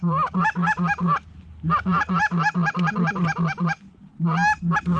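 Canada goose honking in quick, evenly spaced runs of about five honks a second, each a low note breaking up into a high one, with two short pauses.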